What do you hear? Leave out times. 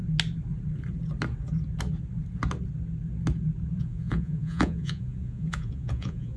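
Small screwdriver turning a screw in the plastic body of an HO-scale model steam locomotive, fastening the shell to the chassis.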